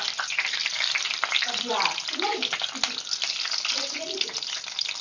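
Hot cooking oil sizzling and crackling steadily around small pieces of plastic milk-packet film dropped into it to fry.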